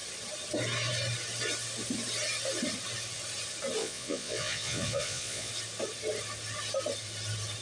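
Liver with onions and tomatoes frying in oil in a pan, a quiet steady sizzle with irregular scrapes and knocks of a spoon stirring it.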